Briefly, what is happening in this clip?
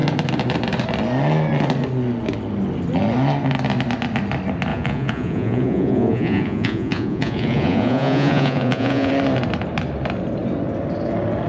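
Car engines revving again and again, each rev climbing in pitch and falling back.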